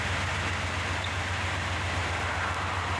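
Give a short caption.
Diesel locomotives of an approaching Norfolk Southern freight train running with a steady, pulsing low rumble.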